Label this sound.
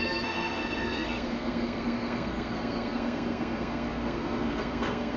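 train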